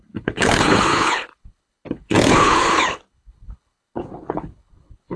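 Cordless impact wrench run in two short bursts of under a second each, loosening the ATV's rear wheel lug nuts, followed by a few light clicks and knocks as the loosened nuts and wheel are handled.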